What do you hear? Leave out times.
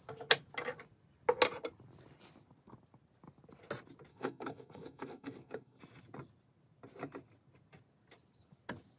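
Light clicks, taps and scraping as the metal throat plate of a DeWalt DWE7485 table saw is handled, pressed and seated in the saw's table.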